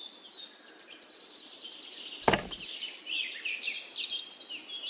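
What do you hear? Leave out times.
Birds chirping and singing, many short calls overlapping, with a fast pulsing trill in the first part.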